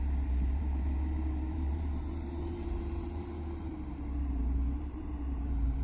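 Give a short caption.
Halla wheeled excavator's diesel engine running steadily under hydraulic load while digging and loading earth, over a deep low rumble.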